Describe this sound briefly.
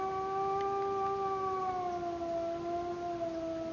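A wolf howling.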